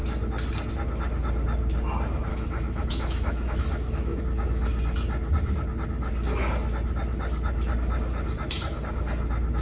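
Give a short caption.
A dog panting steadily over a low hum, with a few sharp clicks and knocks scattered through it.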